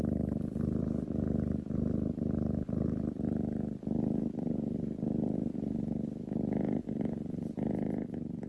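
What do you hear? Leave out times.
A domestic cat purring steadily while being stroked.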